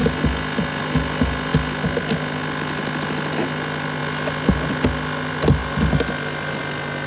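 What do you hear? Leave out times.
Laptop CPU cooling fan running with a steady hum of several tones that sag slightly in pitch.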